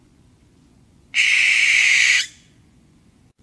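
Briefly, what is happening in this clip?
Barn owl screeching.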